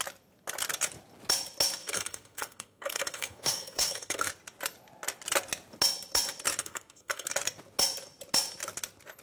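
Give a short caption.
Click-type torque wrench clicking as each of six lug nuts reaches its 150 ft-lb torque.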